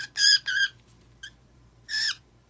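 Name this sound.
budgerigar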